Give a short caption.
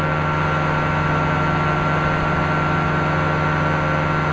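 SixChuter SR2cl powered parachute's engine and propeller droning steadily in flight, heard from on board.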